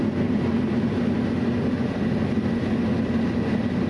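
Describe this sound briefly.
Old HVAC system running with its high-velocity fan: a loud, steady rush of air and machine noise with a low hum underneath.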